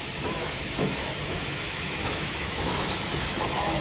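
Bulleid West Country class steam locomotive 34007 drifting into a station at low speed, with a steady hiss and rumble that grows gradually louder as it nears.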